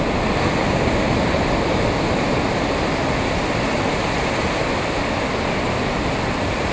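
Steady rushing ambient noise with no distinct events in it.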